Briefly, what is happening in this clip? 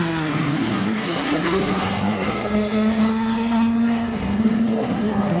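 Drift cars sliding through corners: engines revving up and down over and over as the throttle is worked.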